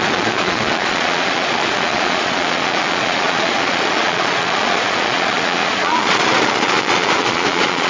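Waterfall tumbling down a rock face: a steady rush of falling water, a little louder after a brief sound about six seconds in.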